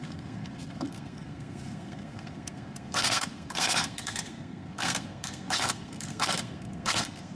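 Echo 1 G3 SG1 airsoft electric rifle firing single shots at a target, starting about two and a half seconds in, roughly one to two sharp cracks a second, about a dozen in all.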